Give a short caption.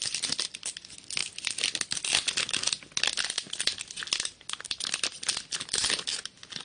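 Foil wrapper of a Yu-Gi-Oh! booster pack crinkling and tearing as it is ripped open by hand.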